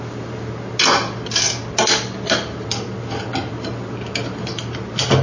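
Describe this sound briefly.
Small metal clicks and clinks of M3 screws and steel parts being handled and set into a cast aluminium tooling-plate frame.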